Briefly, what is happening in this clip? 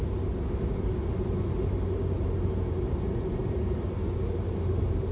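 Steady rumble of a vehicle driving along, road and engine noise without a break.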